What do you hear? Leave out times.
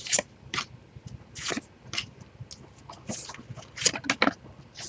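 Baseball trading cards being flipped through by hand, one at a time.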